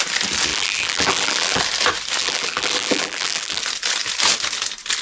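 Thin clear plastic bag crinkling and crackling in irregular bursts as an action figure is pulled and worked out of it by hand.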